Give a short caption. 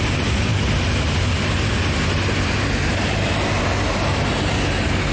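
Steady outdoor noise of rain and traffic on a flooded street: an even rushing hiss over a constant low hum, with vehicles driving slowly through standing water.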